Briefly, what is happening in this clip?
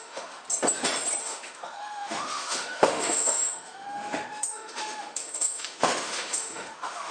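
Boxing gloves punching hanging heavy bags made of plastic-wrapped car tyres: a quick, irregular run of slaps and thuds in flurries.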